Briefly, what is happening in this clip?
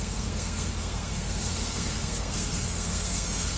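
3D printer printing at high speed: a steady hiss of its fans under a higher rushing sound that swells and fades as the toolhead darts back and forth.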